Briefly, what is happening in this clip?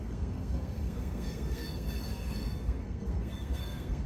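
Loaded CSX freight train rolling past with a steady low rumble.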